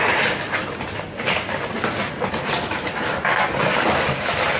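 Brown paper and cardboard packaging being torn and pulled open by hand. It is an irregular crinkling and rustling, with a sharper rip about three and a half seconds in.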